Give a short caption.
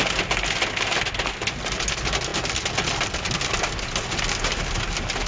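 Hail and heavy rain hitting a car's roof and windshield, heard from inside the cabin: a dense, unbroken clatter of sharp impacts over the steady rush of rain.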